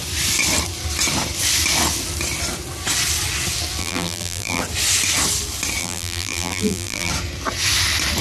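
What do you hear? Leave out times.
Metal spatula scraping and knocking against a steel kadai in repeated, uneven strokes as boiled potatoes are half-mashed and stirred into a tomato-onion masala, with the masala sizzling underneath.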